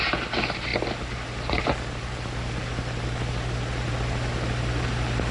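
A folded paper letter rustling and crackling briefly as it is handled. A steady low hum with hiss runs beneath it and carries on after.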